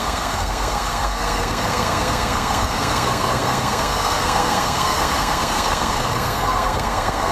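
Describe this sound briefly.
Car driving slowly, a steady mix of engine and tyre noise on the road, heard from the car itself.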